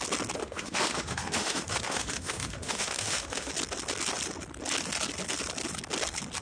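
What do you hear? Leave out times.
Cab noise of a moving EMD SD24 diesel locomotive: its 16-cylinder 567 engine running steadily under constant clatter and knocks from rough track, with wind buffeting the microphone.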